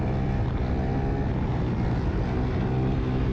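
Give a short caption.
Moped engine running at a steady cruise, a continuous drone heard from the rider's own bike, with wind and road noise rushing past.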